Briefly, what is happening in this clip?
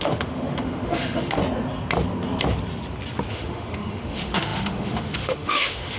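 Cleaver chopping on a thick wooden chopping block: about a dozen sharp, irregular knocks as it cuts and smashes fresh root and lemongrass stalks.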